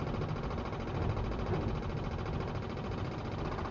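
SU electric petrol pump on a 1930s Morris 8 Series 1, chattering with rapid, steady clicks as it works to draw fuel up from the tank: still running fast and unprimed, before the float chamber fills and the clicking slows.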